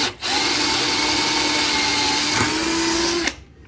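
Worx 12 V cordless drill-driver boring through wardrobe board with a twist drill bit. A brief blip on the trigger, then the motor runs at full speed for about three seconds with a steady whine. The whine steps slightly higher in pitch shortly before it stops.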